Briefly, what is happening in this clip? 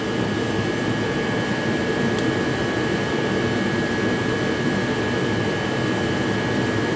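A steady machine drone with a thin, constant high whine above it, unchanging throughout.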